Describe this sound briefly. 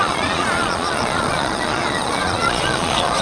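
Many birds calling at once, short overlapping chirps and chatter, over a steady high-pitched tone.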